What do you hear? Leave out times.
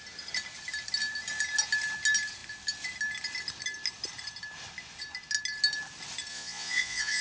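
A small bell on a bird dog's collar tinkles unevenly as the dog moves through the cover. Dry weeds and brush swish against legs underneath it.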